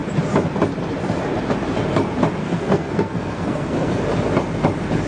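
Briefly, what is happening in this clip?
A train passing close by. An engine hum opens the stretch.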